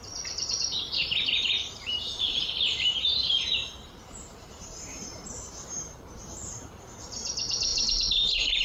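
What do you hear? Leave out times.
High-pitched wildlife calls.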